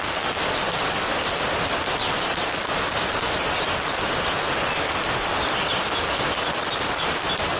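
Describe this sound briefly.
Steady, even hiss and patter of water, with no pauses.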